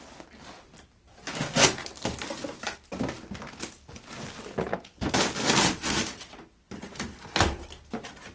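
Cardboard shipping boxes being cut open and handled: a blade slitting packing tape, with cardboard scraping and rustling and irregular knocks as a box is tipped. A heavy knock comes near the end.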